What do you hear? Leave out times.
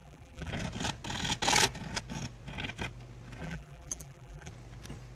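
Copper wire being twisted with pliers and rubbed against a turned wooden bowl.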